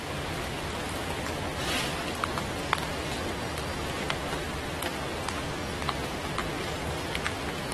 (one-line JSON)
{"title": "水上巷, 埔里鎮桃米里, Nantou County - raindrop", "date": "2016-03-24 09:23:00", "description": "In the woods, raindrop\nZoom H2n MS+XY", "latitude": "23.94", "longitude": "120.92", "altitude": "597", "timezone": "Asia/Taipei"}